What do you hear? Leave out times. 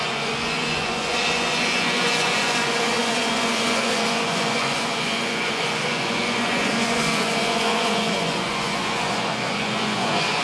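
Racing kart engines running at speed, a steady buzzing whine that rises and falls slightly in pitch.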